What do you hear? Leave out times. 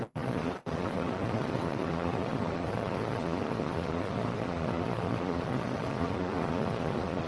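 A steady droning hum with an even rushing noise, like a running machine.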